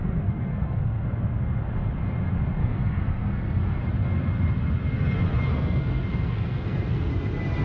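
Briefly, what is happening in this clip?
Boeing 737-800's CFM56 turbofan engines at takeoff thrust during the takeoff roll: a steady high whine over a heavy rumble.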